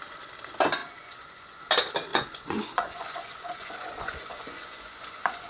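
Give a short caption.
Sliced onions and ginger-garlic paste sizzling in hot oil in a stainless steel saucepan, stirred with a wooden spoon that knocks against the pan now and then.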